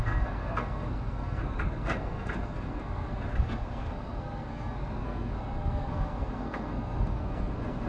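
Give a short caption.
Metal scrap being pulled from a pickup bed: a low rumble with a few scattered knocks.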